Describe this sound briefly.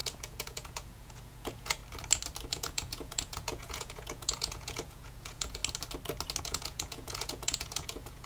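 Fast continuous touch-typing on a Topre Realforce 91UBK keyboard, its undamped variable-weight Topre switches (30–45 g rubber domes under conical springs) making a rapid, unbroken stream of key strokes at about 75 words a minute.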